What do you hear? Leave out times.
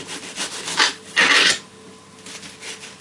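Kitchen knife dicing a red onion on a chopping board: a run of quick small cutting strokes.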